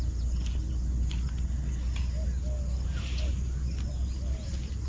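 Open-air ambience: a steady low rumble with faint, scattered bird chirps and a few light clicks.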